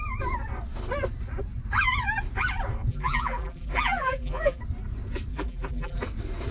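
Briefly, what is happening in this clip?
Newborn puppies whimpering and squealing while nursing.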